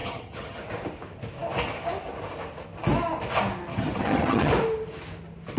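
A small cardboard box being handled and opened by hand, its flaps rustling and scraping in irregular bursts, with one sharp thump about five and a half seconds in.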